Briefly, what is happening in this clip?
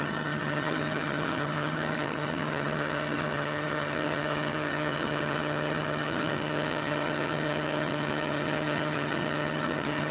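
1964 Mercury 110 two-stroke outboard motor running steadily at a constant throttle, pushing the boat along under way.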